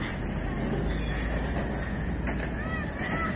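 Freight train of flat wagons carrying tractors rolling past on the rails with a steady low rumble and a few clacks, with people's voices faintly in the background.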